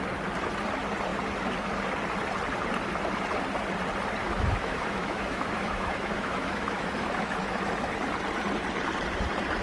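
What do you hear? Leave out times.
Shallow stream water running and trickling over rocks in a stone-lined channel.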